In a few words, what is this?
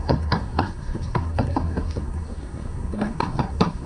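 hammer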